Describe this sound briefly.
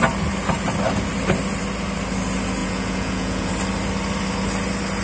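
Bull HD76 backhoe loader's diesel engine running steadily while the backhoe digs.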